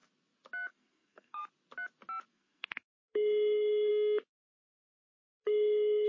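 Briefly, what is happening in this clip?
A telephone number being dialled on a touch-tone phone: about nine quick key beeps, a click.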